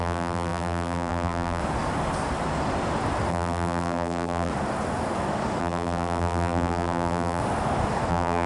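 Steady running noise of a CN hi-rail maintenance pickup truck rolling along the rails, with insects chirring high in pulses broken by short pauses about every second and a half.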